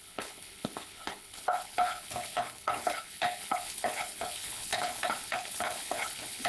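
Garlic and ginger sizzling in hot coconut oil in a non-stick frying pan, with a wooden spatula stirring and knocking against the pan about three times a second; each knock leaves the pan ringing briefly.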